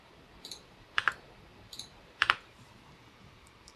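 A handful of sharp, separate clicks from a computer keyboard and mouse as on-screen widgets are selected and deleted, spaced irregularly, the loudest about a second in and again about two and a half seconds in.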